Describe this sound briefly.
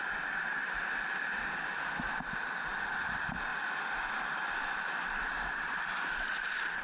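Steady rushing noise of wind and shallow sea surf on a head-mounted action camera's microphone.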